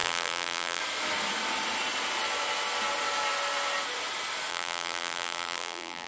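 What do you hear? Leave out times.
Magnetic drill press motor starting up with a quick rising whine and running steadily while the bit bores into a wooden block.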